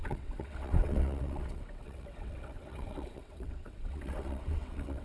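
Kayak paddle strokes splashing and water rushing along the kayak's hull, with irregular low rumbles of water and wind hitting the bow-mounted microphone.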